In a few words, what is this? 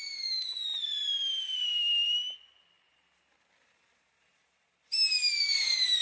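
firework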